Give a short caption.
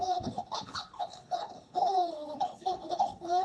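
Baby laughing in repeated high-pitched bouts.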